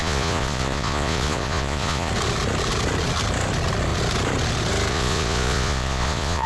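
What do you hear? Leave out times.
HT08 mini excavator's small engine running.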